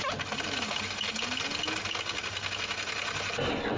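Rapid, steady mechanical clicking rattle from the homemade jig's threaded adjusting rod being wound through its nut, stopping abruptly near the end, with a faint squeak under it.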